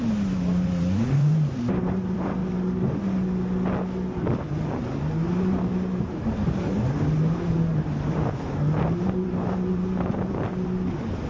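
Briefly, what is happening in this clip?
Jet ski engine running under way, its pitch rising and falling with the throttle and held steady for stretches, over wind and water rush.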